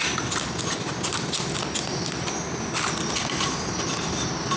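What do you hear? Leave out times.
Hands working insulated electrical wires into a plastic wall box.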